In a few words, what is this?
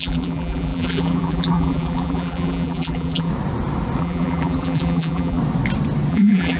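chewing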